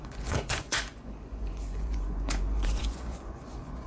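A deck of oracle cards shuffled by hand, the cards slapping and riffling against each other, with a few sharp snaps about half a second to a second in, then softer rustling.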